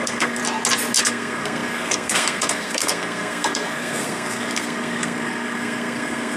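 Sharp small clicks and taps of hardware being handled by hand: a washer and nut going onto a bolt through a plastic side-by-side door panel and its clamp. The clicks stop about three and a half seconds in, leaving a steady low hum.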